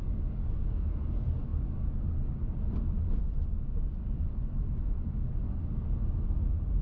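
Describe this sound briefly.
Steady low rumble of a car driving along a city street: engine and road noise from the moving vehicle.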